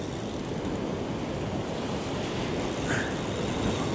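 Ocean surf washing and breaking over breakwater rocks, a steady noise with wind buffeting the microphone.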